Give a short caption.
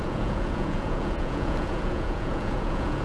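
A car driving along a highway: a steady low rumble of engine and tyres on the road.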